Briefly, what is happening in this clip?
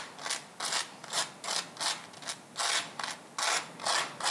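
Table knife spreading butter on a slice of toast.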